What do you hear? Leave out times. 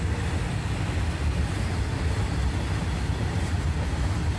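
Freight train of covered wagons rolling past at speed, a loud steady rumble of wheels on rail.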